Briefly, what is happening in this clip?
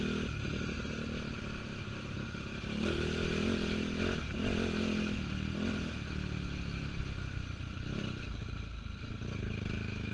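2004 Yamaha YFZ450 quad's single-cylinder four-stroke engine running under changing throttle, its pitch rising and falling as it is ridden, with scattered knocks and rattles.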